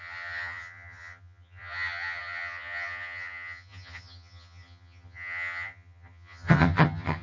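ECX Barrage Gen2 RC crawler's electric motor and geartrain whining in two long throttle bursts and a short one as it climbs a car windshield, the pitch wavering with the load. About six and a half seconds in comes a burst of loud knocks and handling noise.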